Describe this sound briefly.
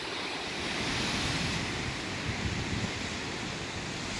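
Ocean surf washing and breaking around dark volcanic rocks, a steady rush of water.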